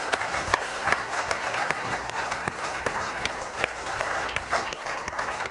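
Studio audience applauding, a steady mass of many hands clapping.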